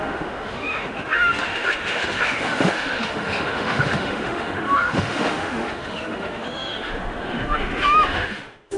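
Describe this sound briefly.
Sea surf with birds calling over it, many short calls that bend up and down in pitch.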